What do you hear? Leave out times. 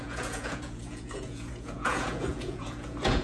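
A mixing utensil clinking and scraping against a glass mixing bowl as eggs are beaten into cookie dough, over a low steady hum. Scattered knocks run through it.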